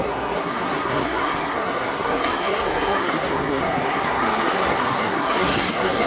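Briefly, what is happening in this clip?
Airbus A320-251N (A320neo) airliner's CFM LEAP-1A turbofan engines running at taxi power as the aircraft taxis past: a steady rushing engine sound with a thin, steady whine.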